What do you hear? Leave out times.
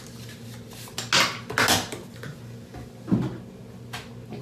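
Handheld electric facial cleansing brush buzzing against the skin, its pitch wavering.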